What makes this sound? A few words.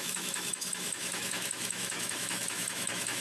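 press machine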